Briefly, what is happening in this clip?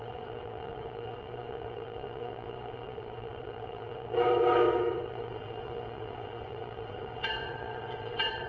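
MTH RailKing O-gauge Virginian E-33 rectifier electric locomotive's onboard sound system.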